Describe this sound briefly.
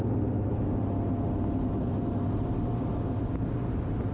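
Bass boat's outboard motor running at speed, with wind and water rush.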